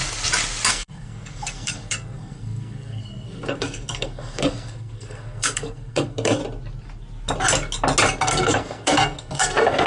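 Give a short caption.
A steel ladle clanks and scrapes against a stainless steel wok in repeated bursts as vegetables are stir-fried and tossed, with a faint sizzle underneath.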